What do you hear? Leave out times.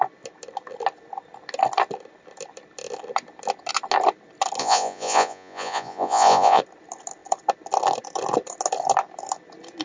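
Plastic casing and parts of a handheld inspection camera being handled and fitted back together: scattered clicks, taps and rubbing.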